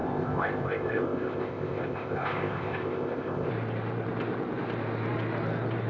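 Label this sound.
voices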